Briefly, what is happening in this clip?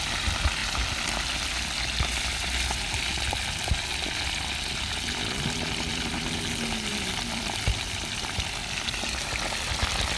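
Fish frying in hot oil in a pan over a wood fire: a steady sizzle, with a few light clicks.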